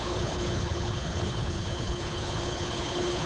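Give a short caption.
Steady roar of wind and machinery aboard a ship under way at sea.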